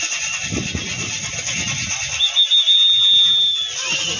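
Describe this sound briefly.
Bullock-driven wooden kharas flour mill squealing as it turns.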